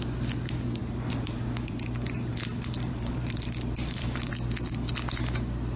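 Thin plastic sachet crinkling and crackling as fingers squeeze the oil out of it: a scatter of sharp little crackles, sparse at first, thickest in the middle and loudest about three and a half seconds in.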